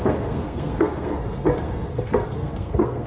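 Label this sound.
footsteps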